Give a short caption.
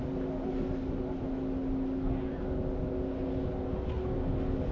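Chairlift terminal machinery humming steadily, a droning tone, with scattered clicks and clatter from skis and poles.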